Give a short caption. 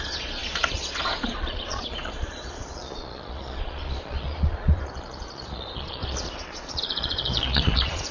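Songbirds singing faintly in a spring forest, with footsteps on the forest floor.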